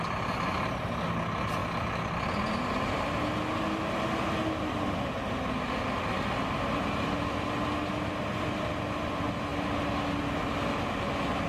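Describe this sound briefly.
2010 Mack Granite dump truck's MP7 10.8-litre inline-six turbo diesel running.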